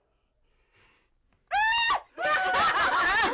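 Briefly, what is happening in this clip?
A girl's voice.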